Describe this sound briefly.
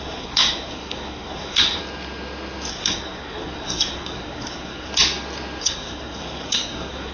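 Carving knife slicing shavings from a butternut blank.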